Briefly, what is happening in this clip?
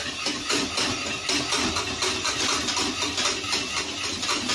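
Wire balloon whisk beating thickening pastry cream in a stainless steel saucepan, its wires rapidly clicking and scraping against the bottom and sides of the pan.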